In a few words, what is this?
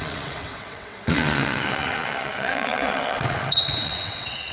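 ball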